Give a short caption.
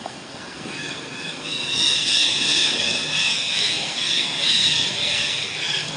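Birds chirping.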